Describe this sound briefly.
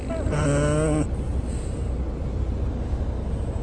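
A sleeping French bulldog snoring.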